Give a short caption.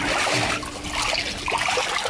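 Shallow water sloshing and trickling as hands work through a fishing net, coming in uneven surges with small splashes.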